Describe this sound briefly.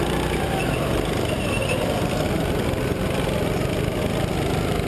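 Go-kart engine running under race load, its pitch rising and falling repeatedly as it accelerates and lifts through the corners.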